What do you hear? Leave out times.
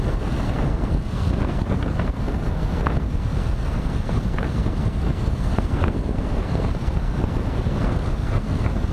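Steady wind buffeting the microphone of a camera on a powered paraglider in flight, mixed with the drone of the paramotor's engine.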